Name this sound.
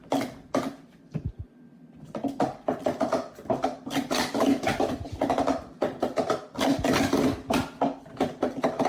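stacking cups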